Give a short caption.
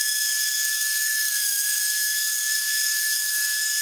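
DeWalt random orbital sander running on an MDF panel: a steady high-pitched whine over a hiss.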